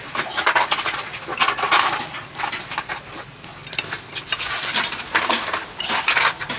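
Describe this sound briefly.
A metal spoon clinks against a ceramic soup bowl in sharp single clinks.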